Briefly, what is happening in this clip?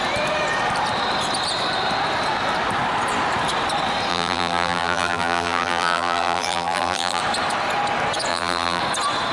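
Busy basketball-hall din: many overlapping voices, sneakers squeaking on the hardwood courts, and a basketball bouncing.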